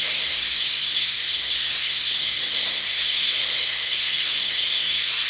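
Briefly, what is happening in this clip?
Micro RC helicopter's small electric motors and rotor blades whirring in flight: a steady, high-pitched whine with hiss, holding the same level throughout.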